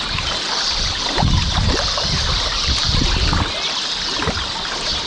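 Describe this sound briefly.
Shallow stream water running steadily over a gravel riffle, a continuous watery rush.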